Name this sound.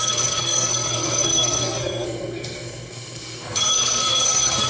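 telephone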